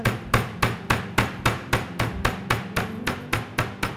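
Wooden rolling pin pounding a chicken breast inside plastic film on a cutting board to flatten it, in fast, even strikes of about four a second.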